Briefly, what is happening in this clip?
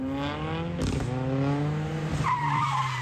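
Cars and motorbikes accelerating hard away one after another, each engine rising in pitch as it revs up through the gears, with short quieter gaps between passes.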